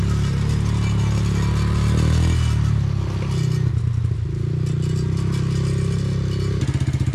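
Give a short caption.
Quad bike (ATV) engine running as the ATV is ridden about.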